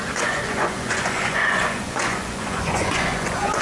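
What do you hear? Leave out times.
Plastic disc cones clicking as they are picked up and stacked one onto another: about a dozen sharp, irregular clicks.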